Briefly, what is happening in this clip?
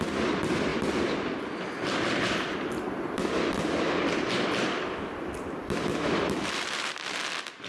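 Aerial fireworks bursting in quick succession: many sharp bangs over a continuous crackle.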